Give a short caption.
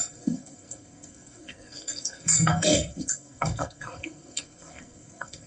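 Metal utensils knocking against an aluminium kadai of rasam.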